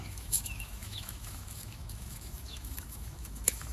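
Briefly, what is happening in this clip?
Pea vines rustling, with scattered sharp clicks and snaps as pea pods are picked and snipped with scissors. Small birds chirp faintly in the background.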